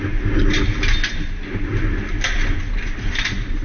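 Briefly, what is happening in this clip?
Airsoft gunfire in a sewer tunnel: about ten sharp cracks at uneven intervals, each trailing a short echo, over a steady low rumble.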